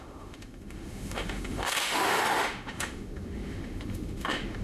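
Cordless power tool with a socket running in two short bursts, about one and a half seconds in and again near the end, spinning out the bolts of an automatic transmission's oil pan.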